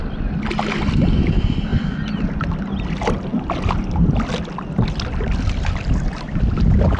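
Water slapping and lapping against a small boat's hull, with irregular splashes from a hooked fish thrashing at the surface beside the boat. The splashing is loudest near the end.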